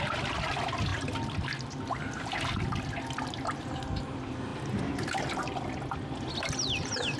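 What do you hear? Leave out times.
Whole dressed chickens being dropped into a large aluminium pot of water, with irregular splashes and sloshing as each goes in.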